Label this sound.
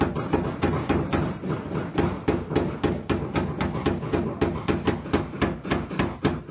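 hammer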